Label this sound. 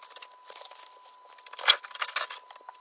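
handling noise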